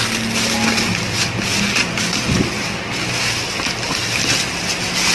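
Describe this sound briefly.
Black plastic parcel wrapping crinkling and tearing as it is cut open with scissors, with many scattered sharp clicks and snips.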